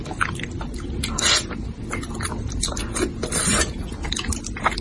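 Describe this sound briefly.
Close-miked mouth sounds of a person eating spicy braised fish: wet chewing and smacking, with several louder, hissy sucking sounds.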